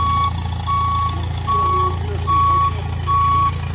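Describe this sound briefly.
Propane-fuelled forklift engine running steadily.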